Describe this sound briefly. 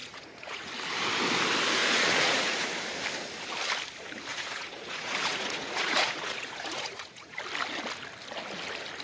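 Shallow seawater sloshing and splashing around the legs of someone wading in from the beach.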